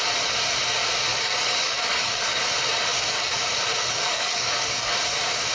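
Airbrush spraying paint: a steady, loud hiss of air from the nozzle that cuts off suddenly near the end.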